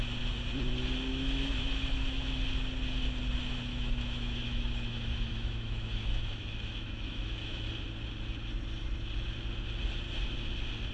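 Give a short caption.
Sport motorcycle's engine running on the road, its pitch shifting with the throttle and climbing.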